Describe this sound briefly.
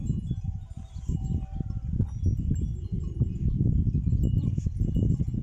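Bells worn by a herd of grazing cattle clinking now and then, over a gusty low rumble of wind on the microphone.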